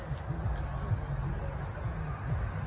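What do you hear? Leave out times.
Insects chirping outdoors.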